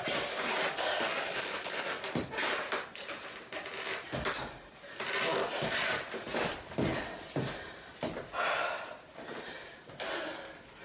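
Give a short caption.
A person breathing hard and moving about on a wooden floor between sets of a dumbbell workout, with irregular noisy breaths.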